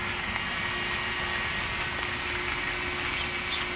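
Steady outdoor background of distant road traffic: a low, even rumble with a constant low hum.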